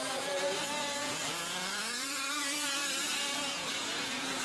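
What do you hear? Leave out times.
Several gas two-stroke engines of 1/5-scale off-road RC trucks racing, overlapping one another and constantly revving up and down, their pitches rising and falling.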